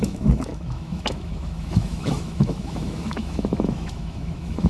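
A motor's steady low hum with scattered short knocks and clicks over it.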